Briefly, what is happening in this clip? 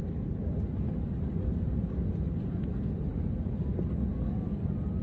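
Airbus A321 cabin noise while taxiing: a steady low rumble of the jet engines at taxi power and the wheels rolling on the taxiway.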